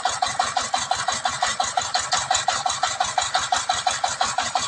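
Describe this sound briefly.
Single-cylinder diesel engine of a công nông farm truck chugging steadily, an even run of rapid beats, as the truck crawls up a rocky slope.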